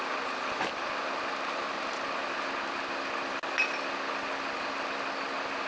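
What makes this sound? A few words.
truck engine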